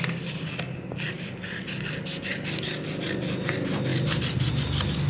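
Metal scissors cutting through folded colour paper: a quick run of snips with the paper rustling against the blades.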